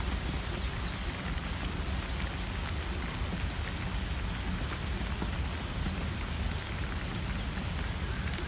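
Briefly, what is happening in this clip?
Light rain falling, a faint even hiss.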